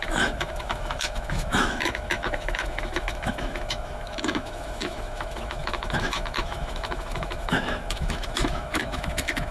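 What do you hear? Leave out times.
Irregular small clicks, taps and clinks of a screwdriver and screws as a plastic switch box is fitted to a metal drill press head.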